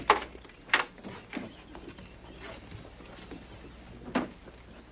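Boots on wooden porch boards and the cabin door as a man goes inside: two sharp knocks in the first second, then a couple of fainter ones over a quiet background.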